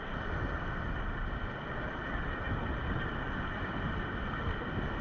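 Whitewater rapids rushing: a loud, steady roar of river water.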